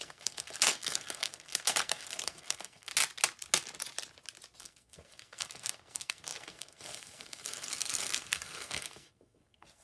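Clear plastic wrapping crinkling and crackling in irregular bursts as hands pull a large spiral-bound wall calendar out of it, with a longer continuous rustle near the end.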